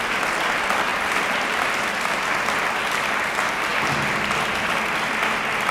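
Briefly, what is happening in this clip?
Concert audience applauding steadily.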